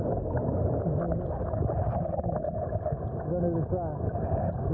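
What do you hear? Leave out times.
Stream water rushing, heard through an underwater camera: a steady, muffled, dull wash with no high sounds.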